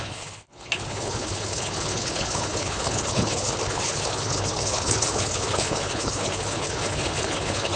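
Beef curry in a masala gravy sizzling steadily in a wok, with a short break about half a second in.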